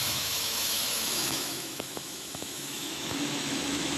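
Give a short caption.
Hood-type shrink-wrapping machine running with a steady hiss, with film being sealed around a magazine.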